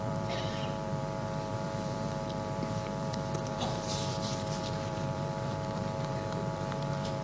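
Steady electrical mains hum, several even tones held without change, with a few faint brief rustles and clicks over it.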